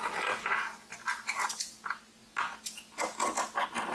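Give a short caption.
Scissors cutting through lace fabric, close-miked.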